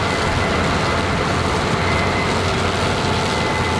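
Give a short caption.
Combine harvesters working standing corn: the engine and threshing machinery give a steady, loud drone laced with a few steady whines.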